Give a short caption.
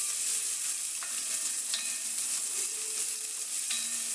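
Chopped onions sizzling in hot coconut oil in a bell-metal uruli, stirred with a wooden spatula that now and then clicks and scrapes against the pan. A steady background hum of several tones comes and goes.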